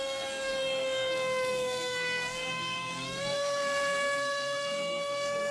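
Electric motor of a 3S-powered foam RC plane in flight, a steady whine whose pitch sags a little and then steps up about three seconds in.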